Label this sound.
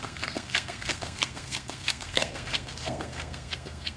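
footsteps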